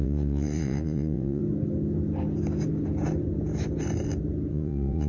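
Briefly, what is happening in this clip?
Metal spoon scraping and digging through packed cornstarch, a run of short, irregular scratchy scrapes and crunches as it scoops, over a steady low hum.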